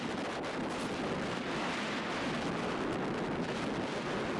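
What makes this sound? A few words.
wind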